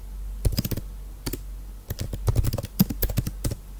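Computer keyboard being typed on: sharp key clicks in irregular runs and clusters, with short pauses between words.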